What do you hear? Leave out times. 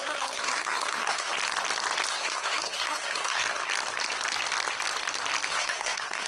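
Audience applauding steadily.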